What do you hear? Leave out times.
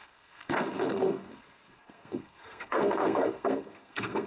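Old wooden floorboards dropped onto a pile of planks, banging and clattering.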